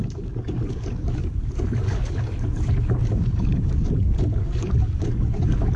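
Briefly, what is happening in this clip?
Wind buffeting the camera microphone in a steady low rumble.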